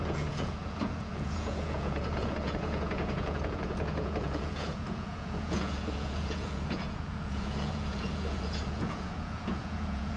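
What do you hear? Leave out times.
Hyundai R210 crawler excavator running with a steady low diesel drone while the boom and arm are worked.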